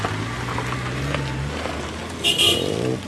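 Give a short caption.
Heavy diesel truck engine pulling under load at low revs.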